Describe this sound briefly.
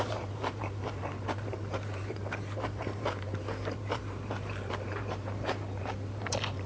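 Close-miked eating by hand: chewing and mouth clicks, and fingers scraping and pressing rice with sambal on a banana leaf.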